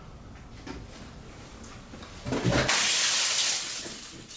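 Something thrown hard against a wall smashes, a little past halfway through. The loud crash of breaking and scattering fragments lasts about a second and a half before fading.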